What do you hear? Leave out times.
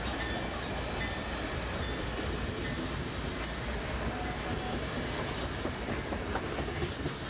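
An Amtrak passenger train passing close by at speed.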